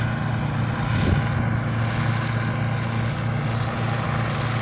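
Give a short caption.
Bizon Z056 combine harvester running while harvesting, a steady diesel engine and machinery drone that slowly fades as it pulls away.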